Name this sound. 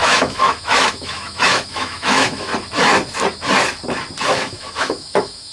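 hand plane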